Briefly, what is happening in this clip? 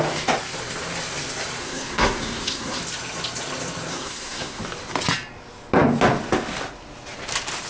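Kitchen handling sounds of bread dough being worked: knocks and scrapes against a metal tray and bowl.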